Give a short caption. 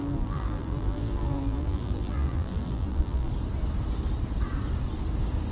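Outdoor ambience picked up by a NEEWER CM28 wireless mic in stereo mode with a furry windscreen.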